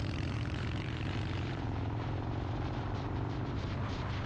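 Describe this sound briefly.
Harley-Davidson Dyna Low Rider's V-twin running at a steady highway cruise, its engine note holding even, under heavy wind buffeting on the microphone.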